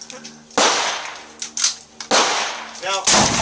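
Rifle shots on an open firing line: three sharp reports, about a second and a half apart and then about a second apart, the last the loudest, each trailing off in a brief echo.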